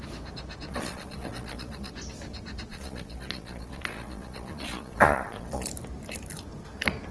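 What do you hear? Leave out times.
Newborn Shih Tzu puppies nursing: soft, scattered suckling and smacking sounds.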